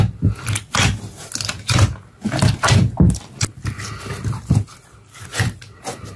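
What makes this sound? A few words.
slime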